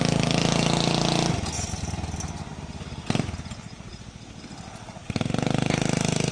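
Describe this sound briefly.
A 110cc Loncin mini quad's single-cylinder four-stroke engine with an aftermarket TAVI exhaust, revving as the quad rides off. It fades to a distant engine with short bursts of throttle.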